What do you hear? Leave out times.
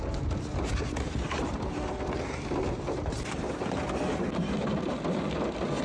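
Rain pattering on the roof and windows of a car, heard from inside the cabin: a steady hiss with many irregular drop taps.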